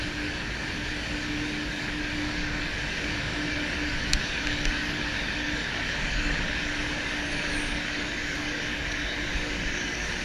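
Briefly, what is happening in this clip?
City street traffic heard from a bicycle riding beside slow, backed-up cars: a steady rumble and hiss with a few sharp clicks.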